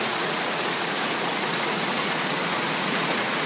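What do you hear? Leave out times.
Hail mixed with rain falling hard and steadily on a wooden deck and garden plants: a dense, even hiss with no let-up.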